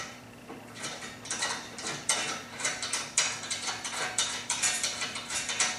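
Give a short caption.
Ratchet wrench clicking as it tightens a bolt on a steel motorcycle wheel stand.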